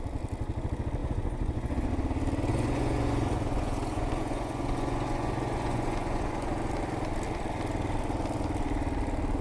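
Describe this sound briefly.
Kawasaki KLR 650's single-cylinder four-stroke engine running under way.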